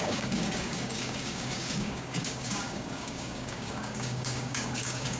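Clear plastic blister tray and cardboard box insert being handled, giving light scattered clicks and rustles, a few sharper clicks in the first half-second, over a faint steady hum.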